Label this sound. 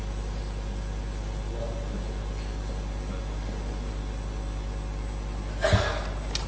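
electrical hum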